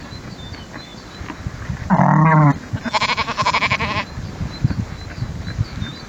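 Sheep bleating: one loud, deep bleat about one and a half seconds in, followed straight after by a higher, quavering bleat lasting about a second.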